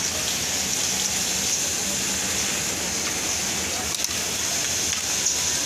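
Steady hiss and hum of a garment-factory sewing floor, machines running, with no distinct strokes or knocks.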